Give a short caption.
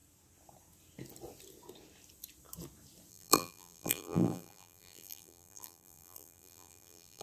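A person biting and chewing chicken feet in irregular bouts, with occasional short sharp clicks.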